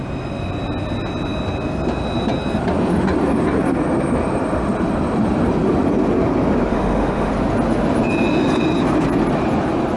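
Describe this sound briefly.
Low-floor city tram passing on street track.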